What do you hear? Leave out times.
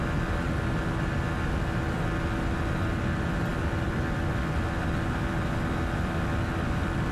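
TVS Apache RTR 160 4V single-cylinder engine running flat out, holding a steady pitch at its top speed of about 130 km/h, under heavy wind rush on the handlebar-mounted microphone.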